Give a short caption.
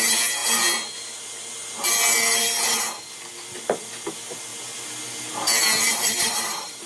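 Table saw with a sliding carriage cutting a wooden panel.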